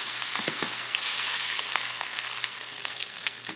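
Beef blade roast and onions sizzling in a hot frying pan, a steady sizzle that eases a little toward the end, with a few light clicks of metal tongs against the pan.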